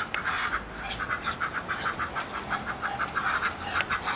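Duck giving a fast run of short, repeated calls, about five a second.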